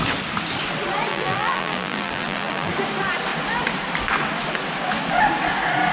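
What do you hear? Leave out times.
Outdoor ambience at a hot-spring pool.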